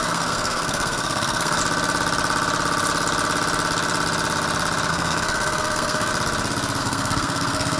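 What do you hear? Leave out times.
Small scratch-built V-twin model steam engine with 8 x 10 mm cylinders running steadily on steam. A few sharp clicks stand out here and there over the steady running.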